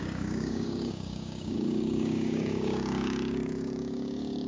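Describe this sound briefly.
Small single-cylinder four-stroke engines of two Honda ATC three-wheelers, an ATC110 and an ATC70, running as they are ridden around.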